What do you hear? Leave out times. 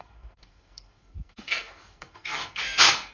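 Cordless power driver spinning bolts into an automatic transmission housing in several short runs.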